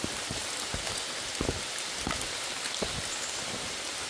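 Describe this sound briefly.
Heavy summer rain shower falling in a forest: a steady hiss of rain with scattered irregular taps and knocks.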